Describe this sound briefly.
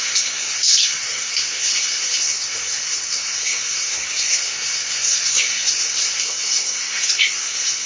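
Light rain: a faint steady hiss with many drops ticking irregularly.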